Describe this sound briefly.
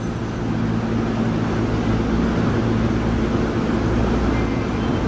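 Yokohama Municipal Subway Blue Line train with a Mitsubishi IGBT-VVVF drive pulling into an underground platform and slowing, a steady running rumble of the train on the rails.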